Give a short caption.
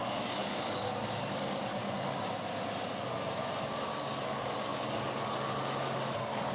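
Diesel engine of a 2007 Freightliner Columbia 120 day cab tractor running as the truck drives and maneuvers.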